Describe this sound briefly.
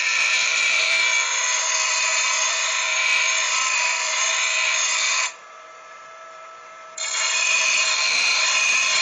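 Bench grinder's fine wheel grinding the edge of a steel lawn mower blade to sharpen it, in four passes of loud metal-on-stone rasping. Between passes the grinder runs on its own with a steady hum.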